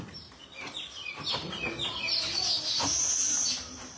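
Small birds chirping in the background, a quick run of short falling chirps again and again, with a louder high-pitched note held for about half a second a little past the middle.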